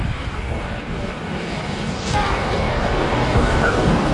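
Low rumble of wind on the microphone of a cyclist's camera mixed with street traffic, with cars and pickup trucks running close by. It grows louder about halfway through.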